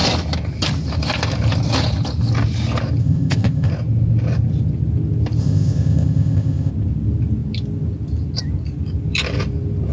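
Close-up crunching and chewing of Nacho Cheese Bugles corn snacks, sharp crunches scattered throughout, loudest at the very start and again near the end. A steady low hum runs underneath.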